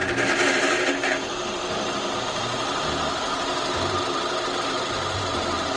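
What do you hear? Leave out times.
Bench drill press running with a 1-inch paddle bit boring into a red oak ball.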